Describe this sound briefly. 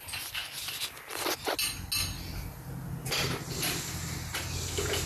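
A cat eating a snack, with scattered small clicks and clinks of food and dish.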